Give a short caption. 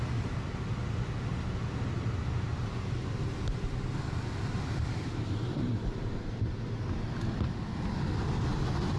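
Steady rushing of an air handler's blower moving air.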